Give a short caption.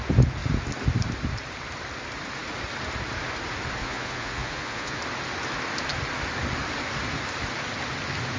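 Steady heavy rain in a storm.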